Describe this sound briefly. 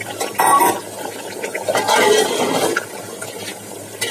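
Long metal spoon stirring beef curry in a metal pot, scraping through the meat and gravy and knocking against the pot.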